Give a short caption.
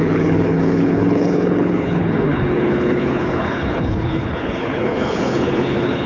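Boeing 767-300ER twin-turbofan jetliner on final approach, passing close: a steady jet engine rumble with a wavering high fan whine.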